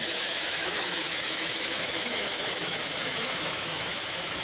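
Model train running on the layout close to the microphone: a steady, even rushing hiss.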